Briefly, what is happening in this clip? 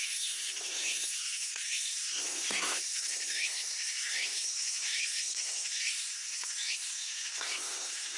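Dense summer insect chorus.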